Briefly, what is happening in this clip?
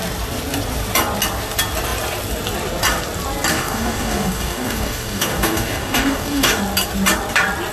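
Oil sizzling under crispy omelettes on a large flat griddle, with a metal spatula and ladle scraping and clacking on the pan.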